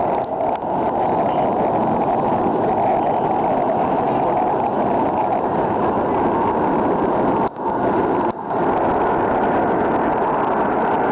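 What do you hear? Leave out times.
Jet engine noise from a formation of military jets flying overhead: a loud, steady rush.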